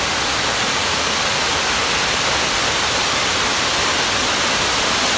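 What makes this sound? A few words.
rushing water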